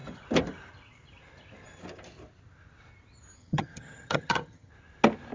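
Knocks and clicks of a Ford Focus rear hatch latch assembly being worked loose by hand against the hatch's inner panel. There are two near the start, then a cluster about three and a half to five seconds in.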